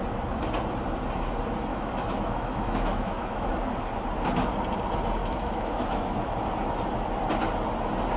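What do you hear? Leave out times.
Keihan Keishin Line electric train running, heard from inside the car: a steady rumble of wheels on the rails, with occasional short clicks.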